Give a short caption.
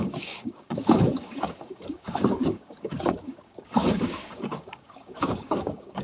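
Wind and rain on a small open speedboat riding a swell at anchor.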